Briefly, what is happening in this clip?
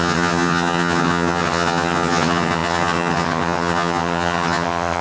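Steady traffic noise from a highway, with trucks and cars driving past.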